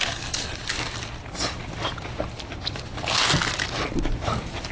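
Paper sandwich wrappers crinkling now and then as people eat and chew, the loudest crinkle about three and a half seconds in.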